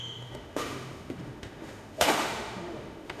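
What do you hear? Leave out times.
Badminton rally.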